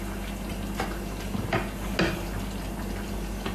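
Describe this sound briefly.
Fish and vegetable stir fry sizzling quietly in a full frying pan over a low steady hum, with a few sharp clicks.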